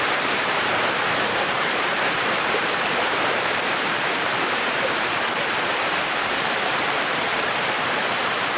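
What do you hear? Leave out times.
Stream water pouring over a low stone dam into a pool, a steady, unbroken rush of white water.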